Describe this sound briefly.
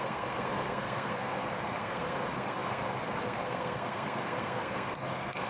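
Steady faint room hiss.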